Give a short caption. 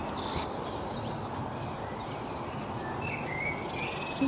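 Songbirds chirping and singing in short phrases over steady background noise.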